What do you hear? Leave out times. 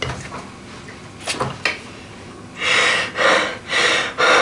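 A man breathing hard and sobbing in distress.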